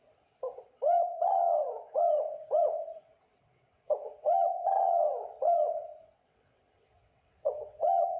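Spotted dove (Javan local derkuku) cooing: three phrases of about five coos each, a few seconds apart.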